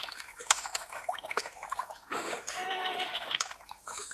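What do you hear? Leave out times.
A crowded shoal of pond fish churning at the water's surface: faint, irregular small splashes, drips and slaps of water.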